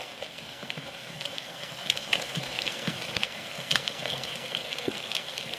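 Electrical wires being pulled through PVC conduit: a steady hissing rub with scattered clicks and knocks.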